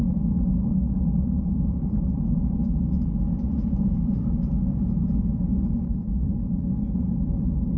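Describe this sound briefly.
Steady low rumble of wind and road noise on a camera riding on a moving road bike, with a few faint ticks.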